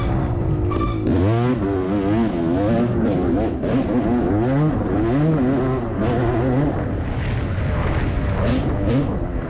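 1988 Suzuki RM250 two-stroke single-cylinder motocross engine being ridden hard, its pitch climbing and dropping over and over with throttle and gear changes. Short bursts of noise from the rough ground run through it.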